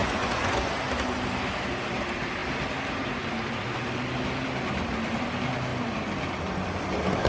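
Model trains running on layout track: a steady rolling rumble of wheels and motors, with a louder pass and a few clicks over the rail joints near the end as a train goes by close.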